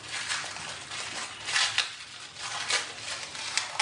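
Wax casing being peeled and cracked off a small round of Gouda cheese by hand: a series of short crackling tears, the loudest about halfway through and near the end.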